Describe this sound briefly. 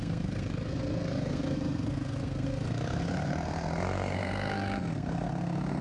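Quad (ATV) engine running under way, revving up and easing off several times as the rider works the throttle.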